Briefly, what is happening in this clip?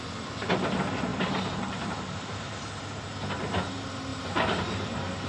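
Heavy diesel machinery engine running steadily at low idle, with several sharp metallic clanks scattered through.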